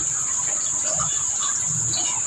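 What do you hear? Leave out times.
Insects droning steadily with one high, even tone, over scattered faint ticks.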